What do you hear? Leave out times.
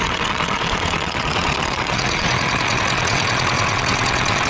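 Farm tractor engine running steadily as the tractor drives across the field, its pitch shifting a few times.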